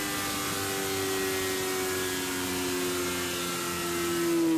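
2008 Honda CBR1000RR's inline-four engine running at high revs on a motorcycle dyno through a Taylormade Racing exhaust. The note is loud and held high, easing slightly down, then beginning to drop near the end.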